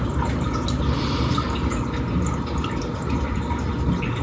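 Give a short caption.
Water moving in a 50-gallon reef aquarium: steady trickling with many small drips and splashes over a low hum.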